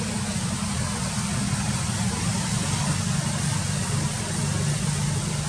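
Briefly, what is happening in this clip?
Steady low rumble of vehicle engines and road traffic.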